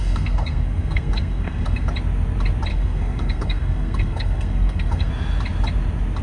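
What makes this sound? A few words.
truck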